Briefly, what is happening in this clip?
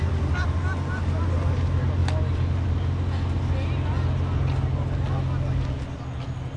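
A car engine running with a steady low rumble, with voices chattering in the background.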